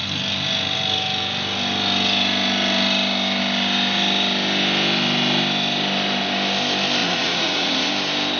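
Powered motorcycle lift table raising a loaded bike: its drive runs with a steady hum and hiss, switched on by the push button.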